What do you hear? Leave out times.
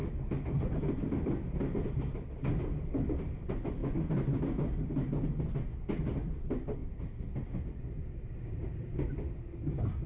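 Meitetsu 1200 series electric train running, heard from inside the car: a steady low rumble of wheels on rail with repeated clicks as the wheels pass rail joints.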